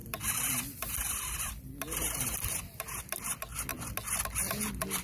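A small radio-controlled toy tractor drives over loose gravel in stop-start spurts. Pebbles crunch and click under its tyres as it goes.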